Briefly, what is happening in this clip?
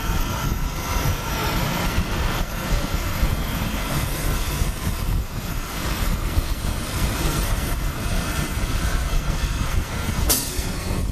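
Automated foam-gasket dispensing machine running steadily as it lays a foam bead, a constant machine noise with a faint steady whine.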